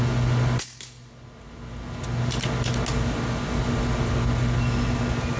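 A single sharp shot from a factory-stock FX Crown PCP air rifle firing a Hades pellet about half a second in. A few quick light clicks follow a couple of seconds later, over a steady low hum.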